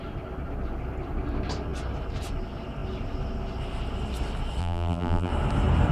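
Inside a Mercedes-Benz Conecto LF city bus on the move: its OM926LA diesel engine and ZF 6HP502 automatic gearbox are running with a steady low rumble that grows louder about four and a half seconds in. A few light clicks come about one and a half seconds in.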